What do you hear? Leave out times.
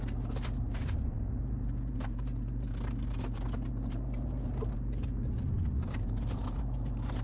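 Scattered scrapes, taps and clicks of a hand tool working at a log wall, over a steady low hum.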